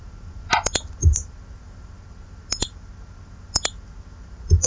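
Computer mouse clicks, faint and sharp, mostly in quick press-and-release pairs, repeated about once a second.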